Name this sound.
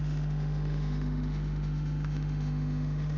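mains hum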